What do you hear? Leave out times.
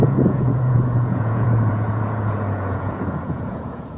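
Cars passing on the road with engine and tyre noise.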